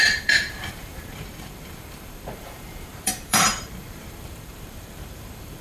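Knife and fork clinking against a plate while cutting up food: two sharp clinks just under half a second in, then a louder, ringing clink about three and a half seconds in.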